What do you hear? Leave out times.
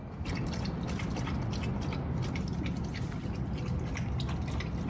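A door knocking open as a border collie tugs the rope on its knob.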